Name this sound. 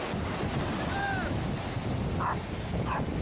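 dog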